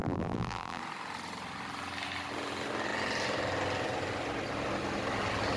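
Cadence Ventilar Eros Supreme table fan running at minimum speed. For the first second its airflow rushes loudly over the microphone held up to the grille, then a steady, quieter whir with a faint motor hum.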